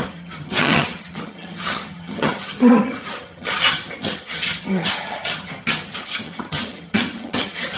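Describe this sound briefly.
Knocks, clicks and scraping of things being shifted and handled by hand.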